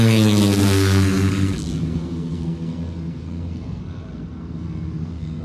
Silverstone Circuit, Towcester, UK - british motorcycle grand prix 2019 ... moto three ... fp3 ... contd ...
british motorcycle grand prix 2019 ... moto three ... free practice 3 contd ... maggotts ... lavalier mics clipped to bag ... backgound noise ...